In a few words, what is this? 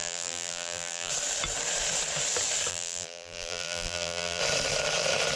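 frying food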